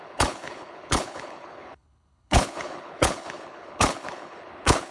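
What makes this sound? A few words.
rifle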